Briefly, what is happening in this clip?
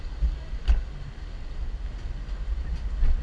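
Rail-guided bobsled car rolling along its track: a steady low rumble with a few sharp knocks along the way.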